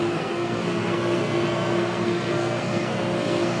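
A steady mechanical hum with one constant mid-pitched tone over a background haze, unchanging throughout.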